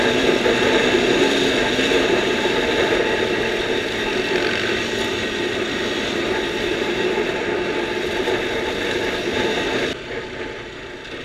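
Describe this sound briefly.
Dirt bike engine running hard under throttle over a sandy track, mixed with heavy wind rush on the bike-mounted microphone.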